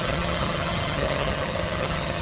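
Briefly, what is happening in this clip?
Steady drone of a truck-mounted hydraulic knuckle boom crane, an Atlas 560.1, running under load as it lifts a partly loaded 20-foot shipping container.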